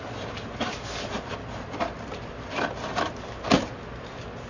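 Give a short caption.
Scissors blade slitting the packing tape along a cardboard shipping box: a run of scratchy rasps and crinkles.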